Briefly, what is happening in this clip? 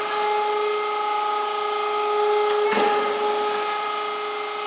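ELB 14" x 36" automatic hydraulic surface grinder running, with a steady whine from its motors.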